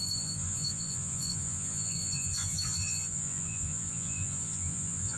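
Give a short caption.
Steady, faint, high-pitched insect chirring, like crickets in the grass, with a few faint clicks.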